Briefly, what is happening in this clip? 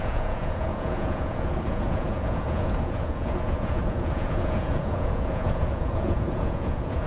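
Steady in-cabin running noise of a Volvo 9600 multi-axle sleeper coach on the Volvo B11R chassis at highway speed: engine drone with road and wind noise and a steady whine.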